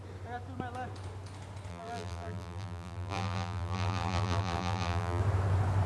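Airsoft guns firing: a single sharp shot about three seconds in, then a rapid string of about eight shots in roughly a second near the end. Faint distant voices come before the shots.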